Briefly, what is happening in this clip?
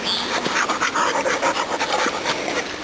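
Dogs licking and nosing at a plastic bowl.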